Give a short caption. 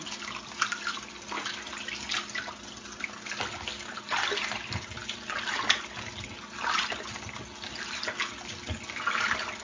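Kitchen tap running into a sink, water splashing and trickling unevenly as something is handled under it.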